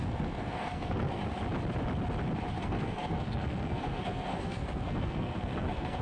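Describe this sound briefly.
Passenger train running at speed, heard at an open carriage window: a steady loud rumble of wheels on rail with rushing air, and a faint steady whine above it.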